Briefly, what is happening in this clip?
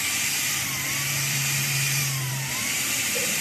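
Handheld power valve-seat grinder running on the valve seats of a Bedford truck cylinder head, a high hiss with a whine that dips in pitch again and again as the tool is bore down on each seat and slowed by the load.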